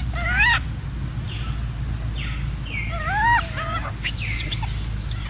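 Macaque calls: two short, squeaky coos that rise and fall in pitch, the louder one about half a second in and the other about three seconds in.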